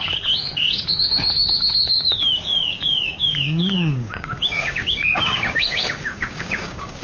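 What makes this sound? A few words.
birds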